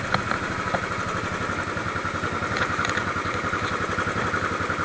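Royal Enfield motorcycle engine idling faintly, a steady rapid low pulse.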